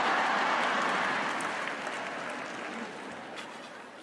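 Studio audience clapping and laughing: the sound swells at the start and then fades away over about three seconds.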